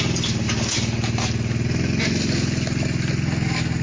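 Engine running at a steady speed, with scattered clicks and rattles over it.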